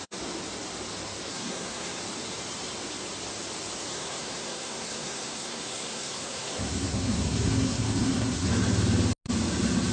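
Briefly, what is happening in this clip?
Marinated paneer cubes sautéing in a pan on a gas stove: a steady sizzling hiss.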